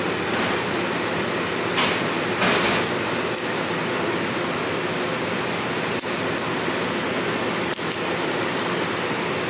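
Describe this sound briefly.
Steel parts of a Spartan locker clinking against each other and the workbench as they are handled: about half a dozen sharp metallic clinks.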